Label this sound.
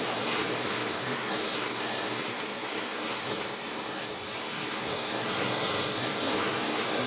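wind and water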